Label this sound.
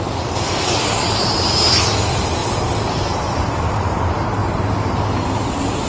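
quadcopter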